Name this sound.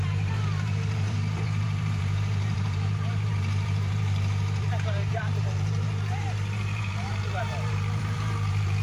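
excavator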